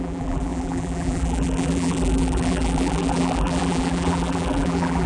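Wind on the microphone at the water's edge: a low, uneven rumble under a steady hiss that swells about a second in.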